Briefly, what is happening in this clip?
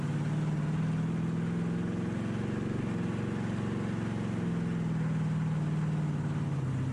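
Supercharged 1,700 hp burnout-car engine, heard from inside the cabin while driving. It runs steadily at low revs.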